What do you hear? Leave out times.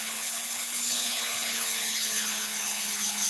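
Handheld electric circular cutter switched on after a sharp knock.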